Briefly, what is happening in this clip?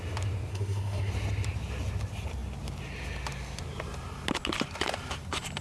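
Hands taking apart an outdoor security light fixture: scattered clicks, scrapes and rattles of its plastic and metal parts.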